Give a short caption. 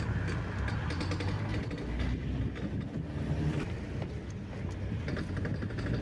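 Renault Kangoo 1.9 diesel engine running under acceleration through a turn.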